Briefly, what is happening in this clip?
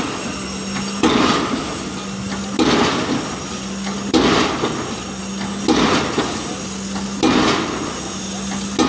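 Diesel pile hammer driving a PHC spun concrete pile.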